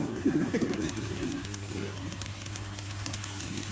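Scale model train running past on the track: a faint rumble with light clicking from the wheels over a steady low hum. Voices murmur in the background during the first second or so.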